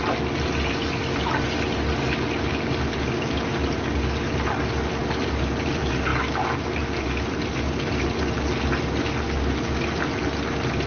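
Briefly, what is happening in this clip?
Whole fish deep-frying in a pan of hot oil: a steady sizzle and bubbling, with scattered small pops. A steady low hum runs underneath.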